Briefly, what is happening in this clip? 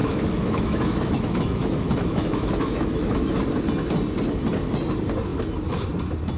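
HO-scale model freight cars rolling past on the track, a steady rumble with rapid clicking of wheels over the rail joints.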